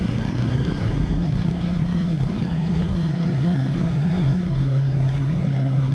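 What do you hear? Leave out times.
Motorcycle engine running steadily while riding a dirt road.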